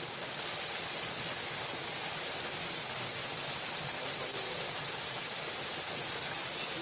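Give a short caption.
Steady rushing of water flowing through a rice-field irrigation channel, an even, unbroken noise.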